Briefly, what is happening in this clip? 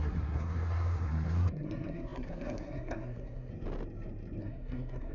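Engine of a homemade off-road buggy, built on a donor car's engine, running under load as it drives over rough ground, its pitch rising and falling, with heavy noise from wind and terrain.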